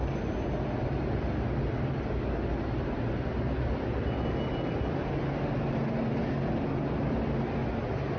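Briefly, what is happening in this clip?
Steady low rumble of a New York subway train in the station, with no clear rise or fall.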